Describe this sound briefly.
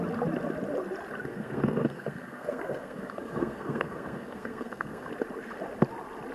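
Muffled water noise heard through a camera held underwater.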